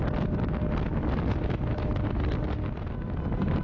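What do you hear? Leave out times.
Wind and rail noise rushing past a fast-running EMU local train, heard from its open door or window, with a faint steady hum.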